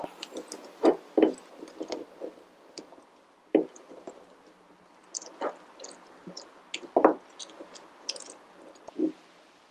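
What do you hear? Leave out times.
Close-up kitchen handling sounds: a spoon clicking and knocking against a plastic blender jar as honey is measured in.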